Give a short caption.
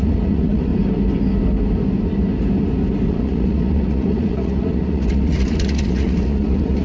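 Steady low rumble of an Airbus A320-family airliner heard from inside the cabin as it taxis.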